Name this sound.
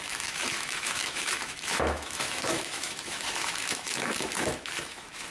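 bubble wrap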